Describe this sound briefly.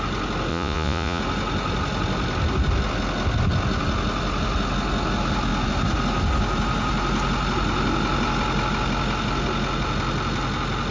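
Ford 6.4L Power Stroke V8 turbo diesel idling steadily.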